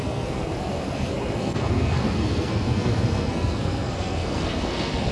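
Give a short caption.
Steady airport apron noise.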